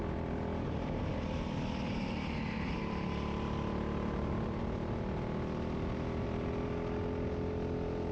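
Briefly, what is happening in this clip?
Go-kart engine running hard, its pitch rising and falling as the throttle changes.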